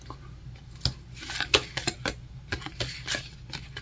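Baseball cards being flipped through by hand, one card slid off the stack after another: a string of soft, irregular paper snaps and rustles.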